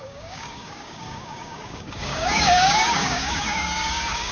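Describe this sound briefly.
Electric motor whine of a BHR E-Race electric dirt bike, rising in pitch as the bike accelerates. A louder stretch follows as it powers through a turn with dirt spraying from the rear tyre.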